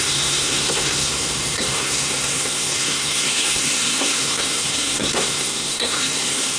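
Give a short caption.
Pork pieces sizzling as they brown in hot oil in a metal wok, with a steady hiss. A metal spatula scrapes and clinks against the pan in short, irregular knocks as the meat is stirred and turned.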